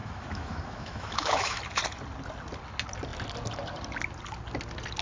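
Water splashing as a hooked crucian carp thrashes at the pond surface and is brought to the landing net, with one bigger splash about one and a half seconds in. A few sharp clicks follow.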